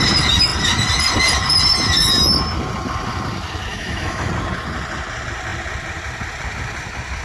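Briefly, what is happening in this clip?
Diesel shunting locomotive running light past on the rails, its wheels squealing in several high-pitched tones.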